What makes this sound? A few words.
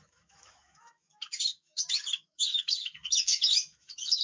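Java sparrow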